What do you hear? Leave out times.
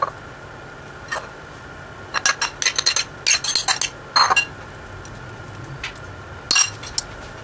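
A utensil clinking against a ceramic bowl while scooping food out.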